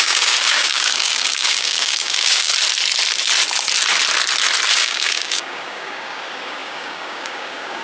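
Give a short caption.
Plastic candy bags of Hershey's chocolates crinkling and crackling as they are handled, torn open and emptied, with bits of foil wrapper. It comes in bursts.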